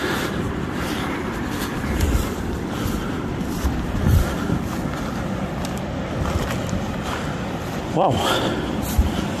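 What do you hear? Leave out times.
A few soft footsteps on a muddy grass path over a steady outdoor noise.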